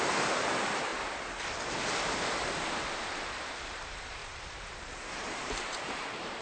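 Low waves breaking and washing up a sandy beach in a steady rushing wash. The wash swells about half a second in and again a little later, then slowly dies down, with wind rumbling on the microphone underneath.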